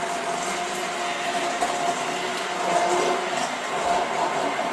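Electric hand-held stick blender running steadily, its motor whine held at one pitch, as it purées a thick, still-lumpy mix of soaked cashew nuts and silken tofu.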